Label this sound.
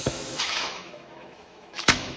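knife chopping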